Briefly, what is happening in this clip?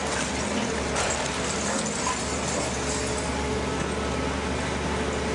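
Volvo excavator's diesel engine running under load, with a hydraulic whine that comes and goes as the boom and bucket work. The bucket breaks into a brick and concrete wall.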